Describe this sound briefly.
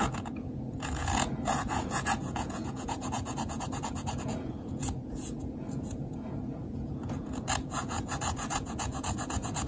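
Needle file rasping along the edge of a plastic HO-scale boxcar underframe in many quick short strokes, quiet, smoothing down the spots where moulded plastic bits were trimmed off.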